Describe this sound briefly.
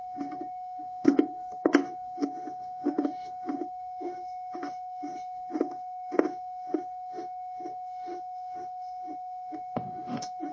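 Pieces of a baked clay (terracotta) saucer being chewed close to the microphone.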